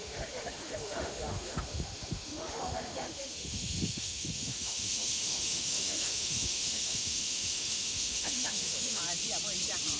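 A chorus of cicadas in the trees: a steady, high-pitched hiss that grows louder about four and a half seconds in.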